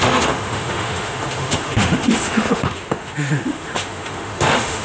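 A basketball bouncing on a concrete driveway court: three sharp, separate bounces, with brief shouts from the players and a low background hum that dies away after about a second and a half.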